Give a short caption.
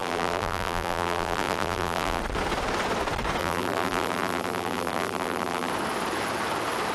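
Sea King helicopter's rotor and twin turbines running as it sets down on a ship's flight deck.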